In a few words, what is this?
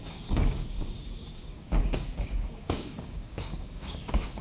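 boxing punches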